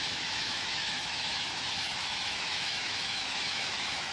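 Virgin Pendolino (Class 390 electric tilting train) passing close at high speed: a steady, loud rush of wheels and air, easing off near the end as it moves away.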